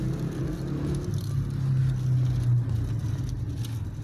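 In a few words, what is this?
vehicle engine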